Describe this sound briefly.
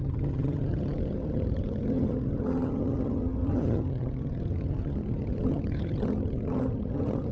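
Yamaha Ténéré 700's 689 cc parallel-twin engine under way on a gravel track, its revs rising and falling again and again as the throttle is opened and closed through the gears.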